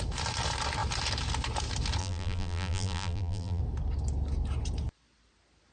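Handling noise: rapid, irregular light clicks and rustling over a low rumble, cutting off abruptly a little over four and a half seconds in.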